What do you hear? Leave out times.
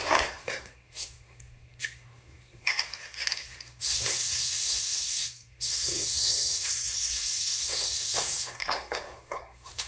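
Foam pads rustling and rubbing as they are handled and pressed onto the cardboard frame.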